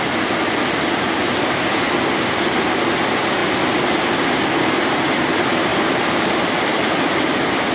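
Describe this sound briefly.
Heavy rain falling steadily on trees and roofs, a dense, even hiss with no breaks.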